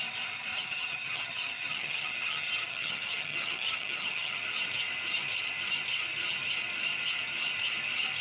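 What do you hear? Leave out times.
Scattered light metallic clicks and taps of a spanner on a small two-stroke engine's parts.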